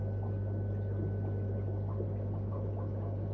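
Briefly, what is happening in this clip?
Aquarium filtration running.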